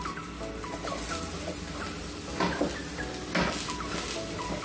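Broccoli florets being stirred and tossed in hot oil in a stainless steel pan: a light sizzle with short high squeaks, and two sharp clanks of the utensil against the pan about two and a half and three and a half seconds in.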